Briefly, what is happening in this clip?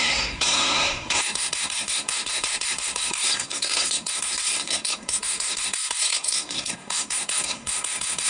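Hammer blows on a blacksmith's helper, drawing out the tang of a red-hot steel bar. A few light clinks come first.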